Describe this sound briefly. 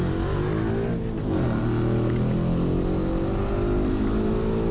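Car engine heard from inside the cabin under hard acceleration. After a steady stretch it revs up through the gears.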